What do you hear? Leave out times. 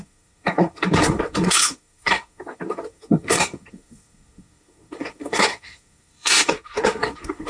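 Screwdriver and plastic casing parts of a CNY E900 embroidery machine clicking and knocking irregularly as the housing is unscrewed and taken apart; no motor runs, as the machine is dead.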